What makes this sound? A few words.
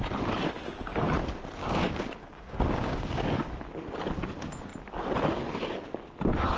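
skis on snow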